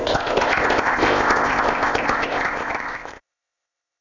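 An audience applauding: dense, steady clapping that cuts off abruptly a little over three seconds in.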